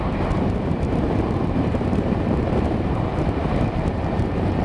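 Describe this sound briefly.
Kawasaki Z1000 inline-four motorcycle engine running at road speed under heavy wind rush over the microphone.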